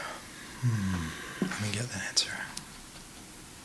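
A man's quiet voice murmuring a few indistinct sounds, from about half a second in until past the middle, with faint small clicks.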